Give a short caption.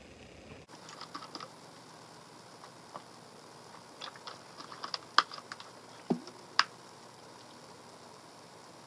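A short breathy exhale through the nose.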